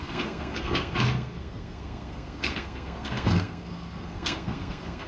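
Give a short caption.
Tracked excavator at work: its diesel engine running steadily under load, with frequent metal clanks and knocks spread through, over a steady hiss.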